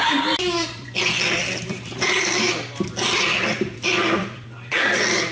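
Small fluffy dog working at a room corner, making a series of short rough noises about once a second, over a steady low hum.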